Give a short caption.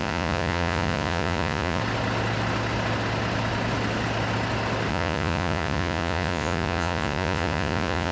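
Steady vehicle engine noise with a constant low hum, and faint voices now and then.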